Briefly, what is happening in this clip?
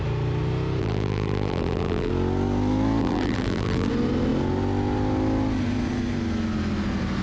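Aprilia Tuono V2 motorcycle engine heard from on board while riding through bends, its pitch climbing again and again under acceleration and dropping sharply at each shift or when the throttle closes, over a steady rush of wind and road noise.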